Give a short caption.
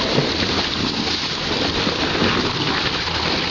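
Steady rush of water along a moving boat's bow, mixed with wind on the microphone.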